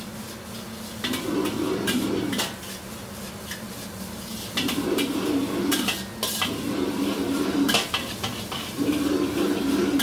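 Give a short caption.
Metal wok ladle scraping and clanking against a wok as fried rice is stir-fried over a gas wok burner, whose steady rush surges louder again and again.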